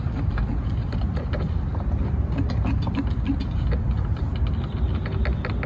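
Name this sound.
dipstick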